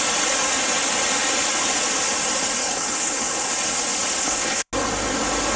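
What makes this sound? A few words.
waterfall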